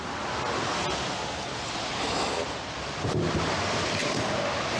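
Steady rushing hiss, with a few low knocks and clicks about three to four seconds in as a battery box is set down and handled on a wooden workbench.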